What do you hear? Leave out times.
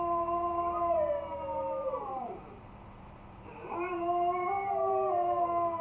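Husky howling.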